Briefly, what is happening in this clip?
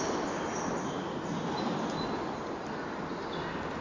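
Woodland ambience: scattered short bird chirps over a steady background hiss.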